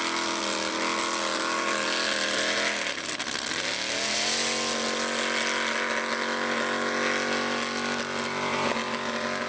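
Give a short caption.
Lifted mud-bogging truck's engine held at high revs as it churns through a mud pit.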